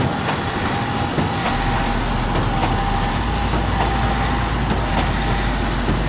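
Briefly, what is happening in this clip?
John Deere tractor pulling a CLAAS Quadrant large square baler while baling hay. The engine runs steadily under the clattering baler, with regular sharp knocks and a faint steady whine.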